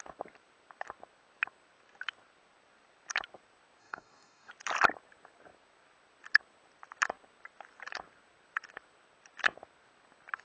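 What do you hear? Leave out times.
Water moving against a submerged camera's waterproof housing.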